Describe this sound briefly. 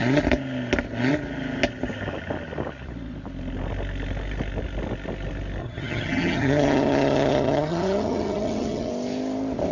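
Audi RS3's turbocharged five-cylinder engine revving as the car accelerates away.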